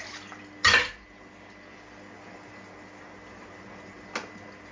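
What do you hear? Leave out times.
Kitchen noises: a few sharp knocks and clatters, like crockery on a worktop.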